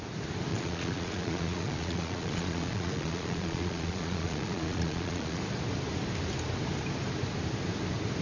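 Water sloshing as a plastic gold pan of river gravel is shaken and washed just under the surface of a shallow river, over the steady sound of running water, with a few faint clicks scattered through.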